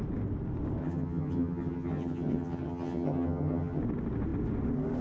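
Ford Ka rally car heard from inside the cabin at speed on a gravel stage: the engine runs hard under load over a steady noise of tyres on gravel.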